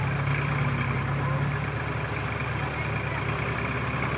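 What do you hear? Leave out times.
Kubota rice combine harvester's diesel engine running steadily, with a constant mechanical hum.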